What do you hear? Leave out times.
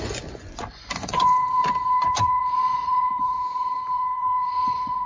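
Keys jingling and handling noise.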